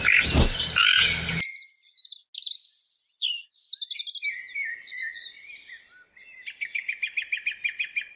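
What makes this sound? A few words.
toucan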